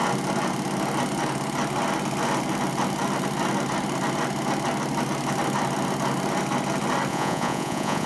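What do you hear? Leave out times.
Home-movie film projector running: a steady motor whir with a fast, even clatter from the film transport.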